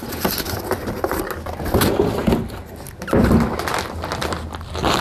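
Cardboard mailing box and its packaging being handled and opened: irregular rustling and crinkling with a few sharp knocks, the loudest about two and three and a half seconds in.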